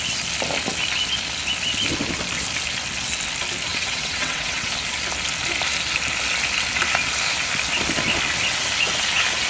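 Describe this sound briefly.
Floured flounder frying in hot oil in a cast iron skillet, a steady sizzle with fine crackling.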